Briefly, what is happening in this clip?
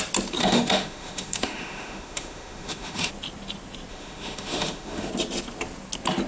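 Disposable razor blade scraping softened tape adhesive off window glass: an irregular string of short scratches and clicks. The glue, softened with dimethyl sulfoxide (Dimexide), is coming away.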